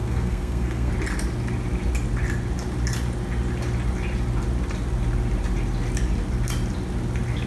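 A steady low hum with scattered faint clicks and taps from kittens moving about on a laminate floor.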